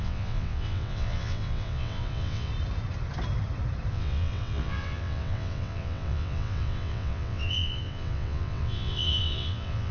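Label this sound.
diesel locomotive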